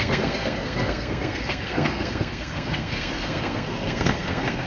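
Loaded touring bicycle rolling over cobblestones, a steady rattling clatter of wheels and luggage.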